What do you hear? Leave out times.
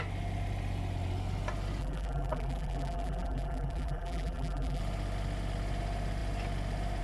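Diesel engine of a Volvo mini excavator running while its bucket tips gravel into a trailer.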